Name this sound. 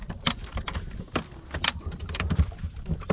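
boat hull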